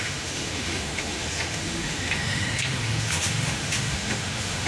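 A handful of scattered small clicks and ticks as a screwdriver turns out the screws holding a car's front grille.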